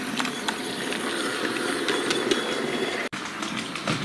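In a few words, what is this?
model train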